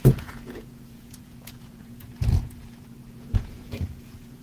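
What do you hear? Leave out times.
Handling knocks from a LEGO Technic car and its controller being set down and picked up on a cloth-covered surface.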